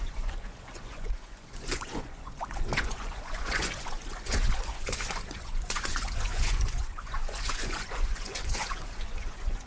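Boots splashing and wading through a shallow rock pool, irregular splashes, over wind buffeting the microphone with a low rumble.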